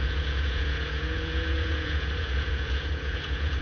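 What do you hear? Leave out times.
Yamaha snowmobile engine running under way, heard from the rider's seat.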